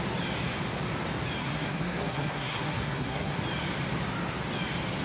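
Steady outdoor hiss with a faint chirping call repeated about once a second, each chirp short and falling in pitch.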